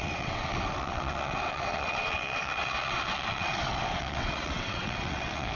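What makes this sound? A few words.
jet engine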